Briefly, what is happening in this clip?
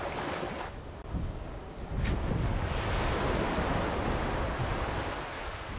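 Small sea waves breaking and washing up a sandy beach, with wind buffeting the microphone.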